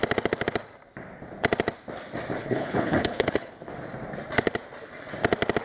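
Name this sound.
paintball marker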